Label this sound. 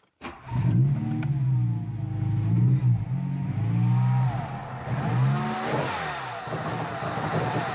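car engine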